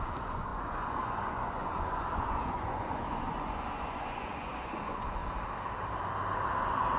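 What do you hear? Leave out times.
Boat motor running.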